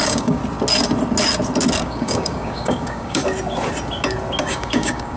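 Ratchet wrench clicking irregularly as it turns the blade bolt on a push mower's blade, loosening it to take the blade off.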